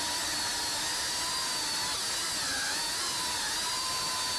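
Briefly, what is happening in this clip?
FPV quadcopter's brushless motors and propellers whining steadily, the pitch wavering up and down as the throttle changes.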